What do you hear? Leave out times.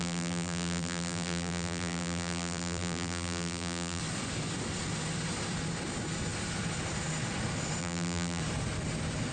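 Diesel engines of heavy farm machinery running steadily: a Versatile 400 four-wheel-drive tractor pulling a grain cart, with a John Deere S660 combine working alongside in a soybean harvest.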